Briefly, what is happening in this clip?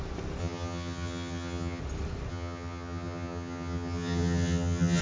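Steady low drone of a motorcycle engine and road noise while riding in traffic.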